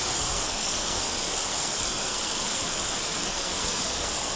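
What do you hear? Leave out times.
A steady, even outdoor hiss with no distinct events.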